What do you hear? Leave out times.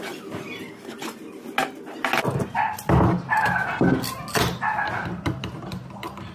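Pine boards knocked, shifted and slid on a plywood workbench as they are laid out side by side, with scattered sharp wooden knocks.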